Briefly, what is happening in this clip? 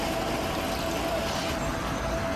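City street traffic: a steady rumble of passing vehicles, with a thin steady whine running through it.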